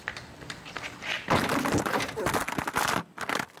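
A child's small bicycle wiping out on a concrete driveway: a loud scraping clatter of about a second and a half, starting about one and a half seconds in, with a voice mixed in, then a few light knocks.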